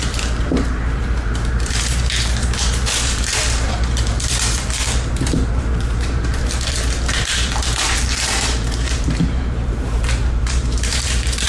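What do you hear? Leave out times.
Upper Deck Artifacts hockey card box being opened and its foil card packs torn open by hand: irregular crinkling and tearing of wrappers and cardboard, over a steady low hum.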